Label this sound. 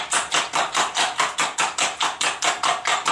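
egg beating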